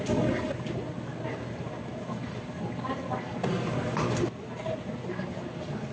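Steady background hubbub of a public eating place with faint distant voices, and two sharp clicks about three and a half seconds in.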